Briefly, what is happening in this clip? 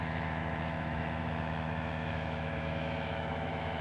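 Paramotor engine and propeller droning in flight.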